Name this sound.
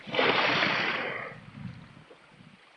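ocean waves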